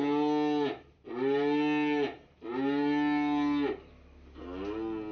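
Young Simmental calf mooing: loud, drawn-out, fairly high-pitched bawls, each about a second long. One call is running at the start, two more follow, and a fainter, shorter call comes near the end.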